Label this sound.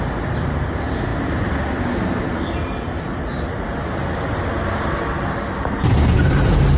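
ambient noise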